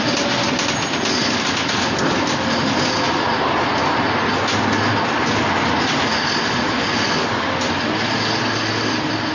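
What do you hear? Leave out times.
Cabin noise on board a moving double-decker bus: a steady run of engine and road noise with the body and fittings rattling and clicking.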